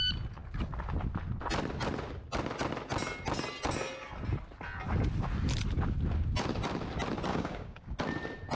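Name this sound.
pistol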